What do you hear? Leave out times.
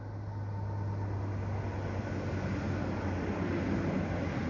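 Modern multiple-unit passenger train approaching and passing close below, growing steadily louder with a steady low hum under the rush of wheels on rail.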